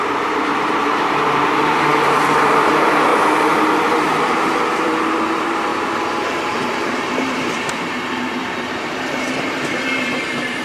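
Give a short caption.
NS Class 1700 electric locomotive and its train of Intercity coaches rolling past.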